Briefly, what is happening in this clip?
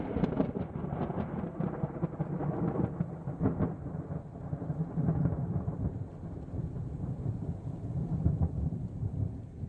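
Thunder from a supercell.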